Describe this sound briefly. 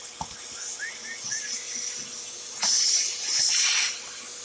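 Hoover vacuum cleaner running with a wand attachment, sucking up bird litter from a cage floor.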